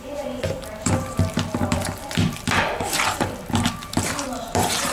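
Metal spoon stirring a thick cheese and yogurt filling in a stainless steel bowl, with irregular clicks and scrapes of the spoon against the bowl.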